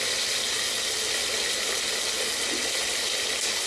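Sauce browning in a stainless sauté pan, sizzling steadily, with a pot of pasta water boiling alongside.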